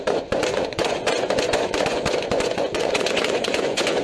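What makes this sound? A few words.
gunfire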